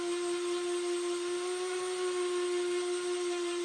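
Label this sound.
sander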